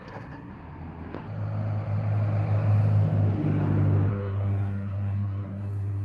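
A motor vehicle's engine running close by: a steady low hum that comes in about a second in, is loudest around the middle, then eases off.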